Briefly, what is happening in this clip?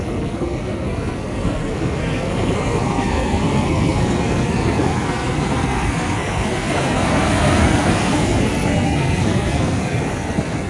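Ocean surf washing against the shore.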